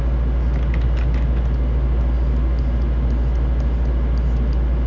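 Scattered computer keyboard key clicks over a steady low electrical hum.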